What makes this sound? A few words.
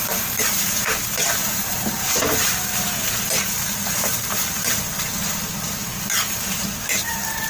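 stirring pan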